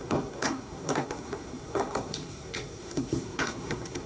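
Screwdriver backing small screws out of a black plastic project box: about a dozen light, irregular clicks and taps as the tool engages the screw heads and the box is handled.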